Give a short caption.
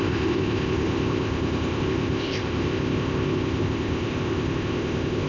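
Heavy diesel engine idling steadily, with an even low running tone and no change in speed.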